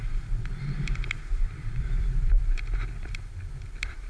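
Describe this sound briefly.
A snowboard sliding and turning through deep powder, heard through a pole-mounted GoPro's housing: a muffled low rumble of wind and board on snow with a light hiss and scattered small clicks and knocks.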